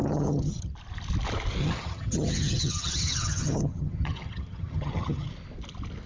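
Wind rumbling on the microphone, with water splashing as a hooked fish thrashes at the surface.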